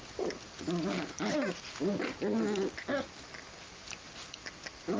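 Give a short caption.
West Highland White Terriers, puppies and adults, growling in play as they wrestle, in short wavering growls that come in two spells.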